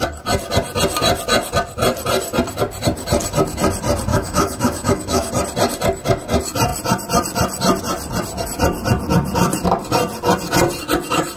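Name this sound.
scraping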